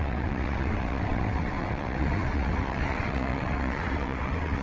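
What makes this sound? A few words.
cat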